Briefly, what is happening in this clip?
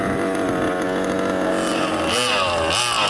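Small two-stroke petrol engines of 1/5-scale RC cars running.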